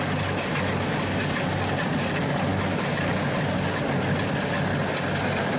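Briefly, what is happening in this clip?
Tracked rice combine harvester running steadily as it cuts through the field: a loud, even engine drone.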